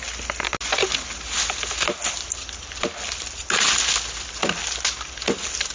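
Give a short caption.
A hand tool chopping into a soft, rotting log.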